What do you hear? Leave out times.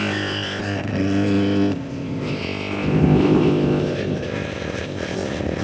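Several supermoto motorcycle engines are revving hard and dropping back as the bikes accelerate and brake around a race circuit, with the pitch rising and falling throughout.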